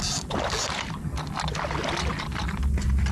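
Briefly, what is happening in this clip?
Spinning fishing reel mounted on a pistol crossbow being cranked to bring in a fish that has just been shot, making a run of irregular clicks and rattles.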